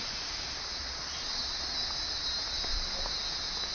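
Steady high-pitched drone of insects in the forest, swelling about a second in, over a faint low rumble.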